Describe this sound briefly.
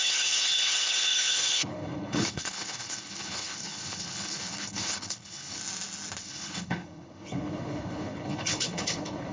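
Angle grinder cutting steel in several short bursts, each a loud whine, broken up by quieter stretches and a few sharp clicks.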